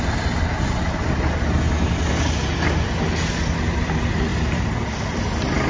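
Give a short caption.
Scania 540 truck's V8 diesel engine running.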